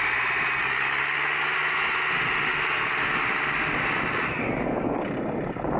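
Farm tractor engine running hard and steady under load, trying to pull a trailer loaded with hay bales out of mud; it eases off about four seconds in.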